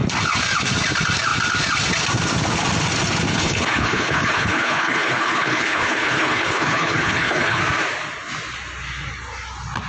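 Toyota Camry 5S four-cylinder engine turned over by its starter motor for a compression test, cranking steadily for about eight seconds and then stopping. A single sharp click follows near the end.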